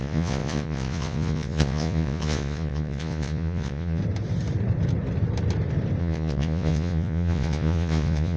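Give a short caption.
Wind and road noise inside a moving vehicle: a steady low noise with many small rattles and knocks through it.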